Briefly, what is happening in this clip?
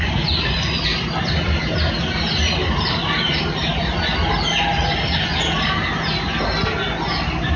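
Birds chirping in the background: long runs of short, quick, high chirps, with slower rising-and-falling calls lower down. A steady low hum runs underneath.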